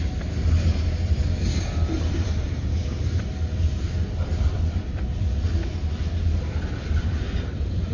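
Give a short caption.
Freight cars of a manifest train rolling past, with covered hoppers and boxcars on steel wheels running steadily along the rails.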